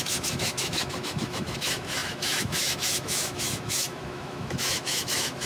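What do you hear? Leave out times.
Hand sanding block rubbed back and forth over a painted chipboard box, sanding back a coat of antiquing cream. Quick, rasping strokes come in runs broken by a few short pauses.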